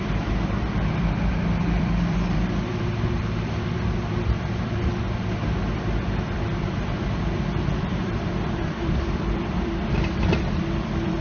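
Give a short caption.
Scania OmniCity bus heard from inside the passenger saloon while under way: the diesel engine running steadily over road noise.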